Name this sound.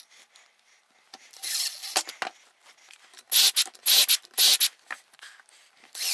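impact driver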